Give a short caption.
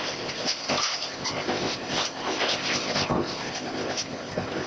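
AMF 82-70 automatic pinsetters running, a loud, steady mechanical clatter full of sharp clicks and knocks.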